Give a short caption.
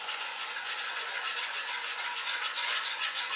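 Wire balloon whisk beating a liquid matcha custard mixture in a metal saucepan: fast, continuous strokes, the wires swishing through the liquid and rattling against the pan.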